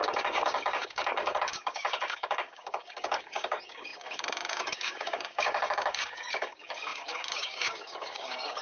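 Mason's trowel scraping and scooping mortar and working it against hollow ceramic bricks, in several short rasping bouts.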